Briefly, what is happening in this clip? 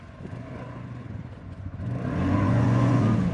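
Polaris Sportsman 570 ATV's single-cylinder engine running as it wades through deep water.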